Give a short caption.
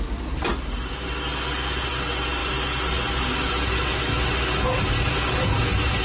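Steam locomotive hissing steam steadily.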